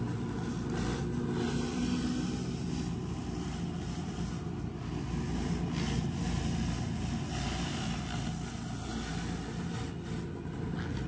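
Whisper Wash 19-inch Classic surface cleaner, its four-tip spray bar spinning under the hood, giving a steady hiss as the high-pressure jets scour wet concrete.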